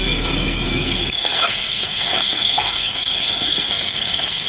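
Night insect chorus of crickets: a steady high trill, a faster pulsing chirp over it, and a sharper, higher chirp repeating two or three times a second.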